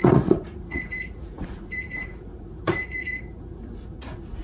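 Kitchen timer beeping in short pitched beeps about once a second, signalling that the banana bread has finished baking; the beeps stop after about three and a half seconds. A sharp knock comes about a quarter second in and another near three seconds.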